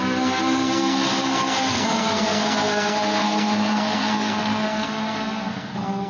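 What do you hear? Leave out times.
Race car engines running at speed on a circuit.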